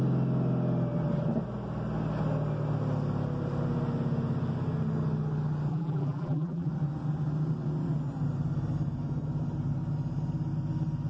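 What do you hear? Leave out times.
Porsche 911's turbocharged air-cooled flat-six engine running while driving, heard from inside the cabin.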